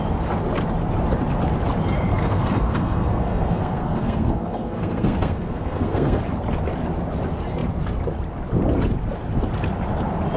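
Wind buffeting the microphone on an open boat, over water sloshing against the hull, with a few light knocks scattered through.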